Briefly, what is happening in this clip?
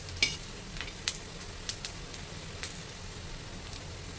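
Besan pakoras shallow-frying in a little mustard oil in an iron kadhai, a light steady sizzle, while a perforated metal skimmer scrapes and taps against the pan as the fritters are turned, giving frequent sharp clicks.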